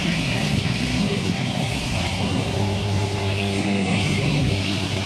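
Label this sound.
engine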